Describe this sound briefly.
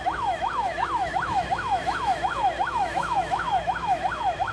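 Fire truck siren on a fast yelp.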